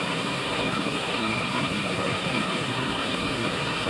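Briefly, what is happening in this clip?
Lovol backhoe loader's diesel engine running steadily under hydraulic load as the boom and stabiliser legs lever the machine down off a dump truck, with steady high tones over the engine noise.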